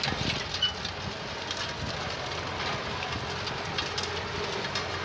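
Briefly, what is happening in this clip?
Farm tractor engine running steadily under load as it pulls a disc harrow through dry soil, with the harrow's steel discs and frame clanking and knocking irregularly.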